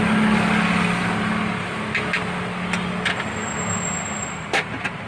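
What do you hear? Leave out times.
A steady low engine hum that slowly fades.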